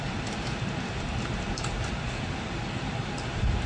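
Scissors snipping a dried-flower sticker: a few faint, scattered clicks and snips, with soft handling noise and a low bump near the end.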